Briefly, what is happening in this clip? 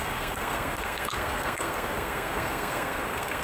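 Near quiet, with a few faint clicks and mouth sounds as two people sip a drink from metal camping mugs.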